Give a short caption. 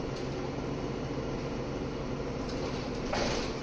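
Mercedes-Benz O530G Citaro G articulated city bus heard from inside the passenger cabin on the move.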